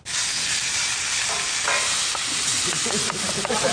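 Food sizzling in a pan on a gas hob as it is stirred, starting a moment in, with a few light clicks in the second half.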